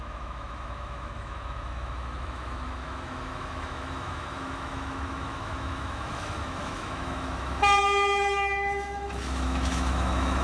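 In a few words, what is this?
train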